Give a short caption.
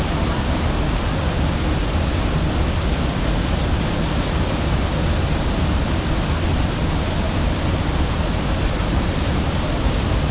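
Waterfall pouring steadily over rocks: a loud, even rush of white water with no breaks.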